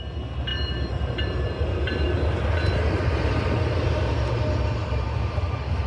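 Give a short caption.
Norfolk Southern freight train passing close.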